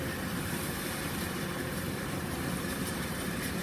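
Kubota DC-105X rice combine harvester running steadily as it moves along the field edge, its diesel engine giving an even, unbroken hum.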